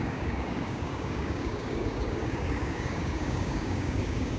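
City street traffic noise: a steady low rumble of cars and a minibus passing along the boulevard, growing slightly louder partway through.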